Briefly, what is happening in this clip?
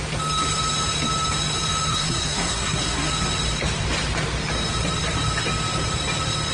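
Heritage passenger coaches rolling slowly along the track with a steady low rumble and scattered clicks from the wheels.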